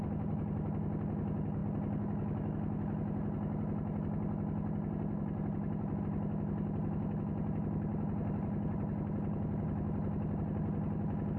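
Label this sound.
boat engine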